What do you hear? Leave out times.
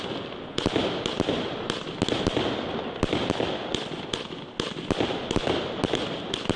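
Funke Kamuro Weissblinker firework battery firing.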